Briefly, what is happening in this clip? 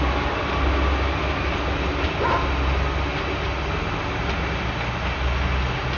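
Stadler GTW diesel multiple unit moving away, its engine running as a steady low hum.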